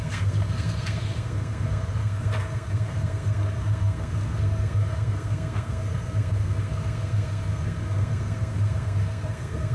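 A steady low hum, with a few faint clicks as a TACO automatic air vent is screwed back onto its fitting by hand.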